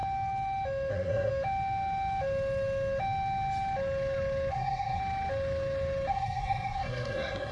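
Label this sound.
level crossing alarm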